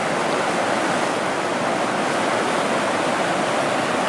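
Fast mountain river rushing over shallow rapids: a loud, steady wash of whitewater.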